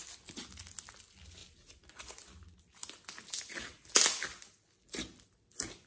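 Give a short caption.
Hands kneading, pressing and stretching glossy slime mixed with clay and glitter, making dense runs of small sticky clicks in bursts, with brief pauses between handfuls.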